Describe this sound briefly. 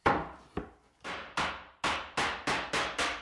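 Wooden mallet knocking on a wooden case top, seating the dovetail joints during glue-up. A few spaced blows come first.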